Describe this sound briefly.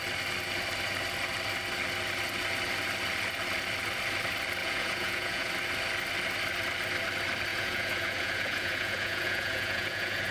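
Homemade brushless motor driving a small water pump, running steadily with a whir and a constant tone, while a jet of water sprays and splashes from the pump outlet.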